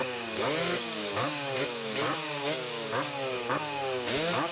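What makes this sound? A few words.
motorcycle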